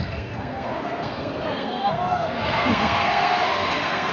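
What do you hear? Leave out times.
Basketball bouncing on a hardwood gym floor over the chatter of a large crowd in a gymnasium.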